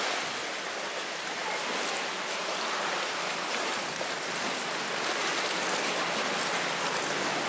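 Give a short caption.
Sea water sloshing and lapping against rock and the side of an inflatable boat: a steady rushing wash with a few sharper splashes.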